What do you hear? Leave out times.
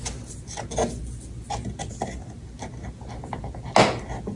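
Wooden spring clothespins, reinforced with rubber bands, being picked from a pile and clipped one by one onto glued kerfed lining along a wooden instrument rim. They make scattered light clicks and wooden clacks.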